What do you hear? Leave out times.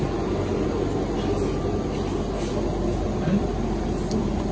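Steady low mechanical hum of room ventilation, with scattered light clicks and knocks.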